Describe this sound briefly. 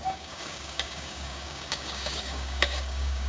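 Shredded young coconut being scraped from a bowl with a spoon into a pan of hot caramelizing muscovado-sugar syrup, with the spoon clicking and scraping against the bowl and pan.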